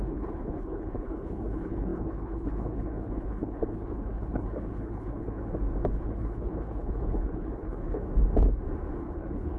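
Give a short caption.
Car engine running, a steady low rumble.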